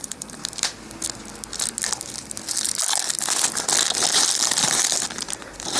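Thin clear plastic film wrapper crinkling and tearing as it is peeled by hand off a bath ball. A few sharp crackles come early, and the crinkling is densest and loudest in the second half.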